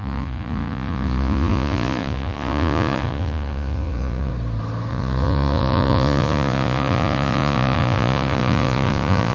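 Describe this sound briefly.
Timberjack skidder's diesel engine running, its revs dropping and rising again several times, with steady stretches in between.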